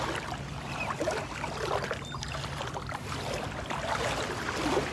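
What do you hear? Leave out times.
Small Gulf of Mexico waves washing and lapping at the water's edge, with irregular splashes of steps wading through shallow water.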